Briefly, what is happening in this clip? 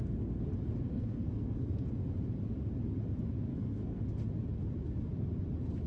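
Steady low rumble of a Boeing 737-700's CFM56-7 engines and airflow, heard inside the passenger cabin.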